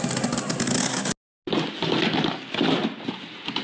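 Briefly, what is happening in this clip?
Cardboard box being handled and opened by hand.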